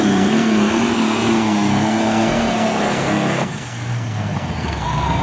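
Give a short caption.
Modified John Deere pulling tractor's engine running at full throttle while it drags a weight-transfer sled. The engine note climbs in pitch and a high whine rises over it and holds.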